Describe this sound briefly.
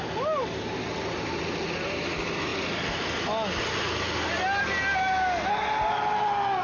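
Passing road traffic, with people shouting and whooping over it several times.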